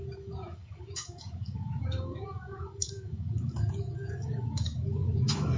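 A person eating by hand: scattered wet clicks and lip smacks while chewing, with a sharp one about a second in and the loudest near the end, over a low steady hum.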